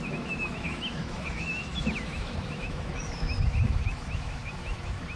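Outdoor background on open water: low wind rumble on the microphone, heaviest in gusts about three seconds in, under a faint, steady, rapid high ticking and a few short high chirps.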